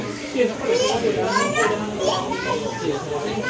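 Children's voices chattering and calling out over other people talking, with several high, rising calls.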